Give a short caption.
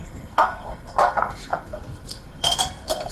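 Crockery and cutlery being handled on a table.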